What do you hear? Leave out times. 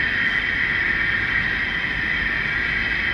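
Model train running steadily along the layout track, its locomotives pulling a track-cleaning car, giving an even, unbroken hum and rolling noise.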